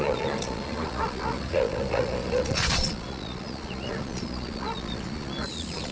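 Short whining animal calls, then a single loud, sharp crack about two and a half seconds in, followed by faint high chirps.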